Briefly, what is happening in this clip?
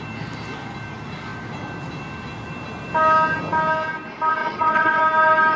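San Diego MTS light-rail trolley sounding its horn in several blasts.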